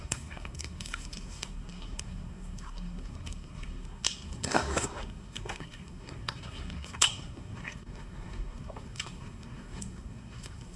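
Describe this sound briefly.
Mouth sounds of chewing and biting soft tropical fruit (rambutan, lansones, mangosteen), with scattered sharp clicks and cracks as fruit rinds are peeled by hand.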